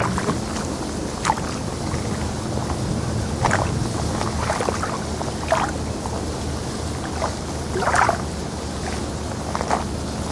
Kirchmöser Ost - Möserscher See, gentle waves
Kirchmöser, Brandenburg, gentle waves lapping at Möserscher See, wind coming from the east
(Sony PCM D50)
Brandenburg, Deutschland, 31 August 2022, 17:34